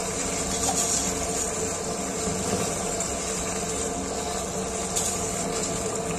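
Water at a rolling boil in a steel pot on a gas stove, a steady bubbling hiss.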